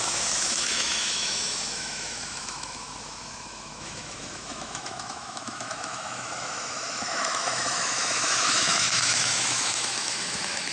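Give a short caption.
KATO N-gauge EF81 300 model electric locomotive running light on model track: a thin, steady hiss of its small motor and metal wheels on the rails.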